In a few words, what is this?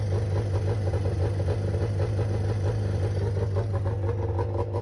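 snowmobile engine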